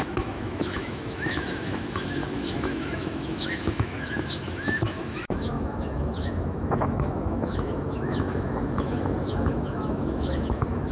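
Football thudding as it is touched and bounces on artificial turf: a few sharp single thuds a couple of seconds apart, the loudest about halfway through. Birds chirp in the background during the first half.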